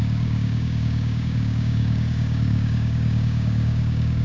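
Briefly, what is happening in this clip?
Suzuki Hayabusa inline-four engine idling steadily through an Akrapovic exhaust, with an even low tone and no revving.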